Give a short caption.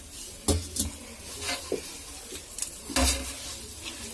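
Flour and water being mixed and kneaded by hand into dough in a steel plate: soft rubbing with scattered clinks and knocks of metal on steel.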